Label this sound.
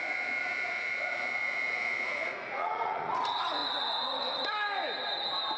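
signal tone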